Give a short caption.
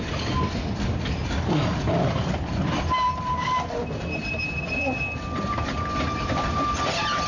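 A narrow-gauge train of steel skip wagons clattering past over the track.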